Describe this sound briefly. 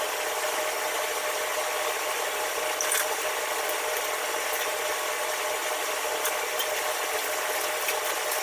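Scrubbing and clinking on a stainless-steel wok range.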